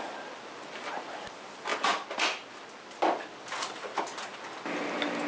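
A few sharp clinks and knocks of glassware, a glass measuring cup and a glass mixing bowl being handled, about two to four seconds in, the first two the loudest. A low steady hum starts near the end.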